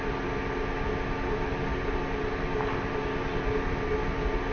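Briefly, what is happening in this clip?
Steady background hum with a few constant tones over a low rumble.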